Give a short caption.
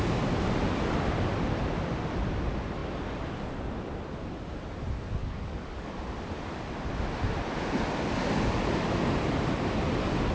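Ocean surf washing onto the shore.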